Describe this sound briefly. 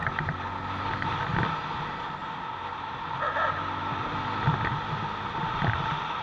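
Bajaj motorcycle engine running as the bike rides through city traffic, its pitch rising with the throttle a couple of times and settling again. A few sharp knocks are heard along the way.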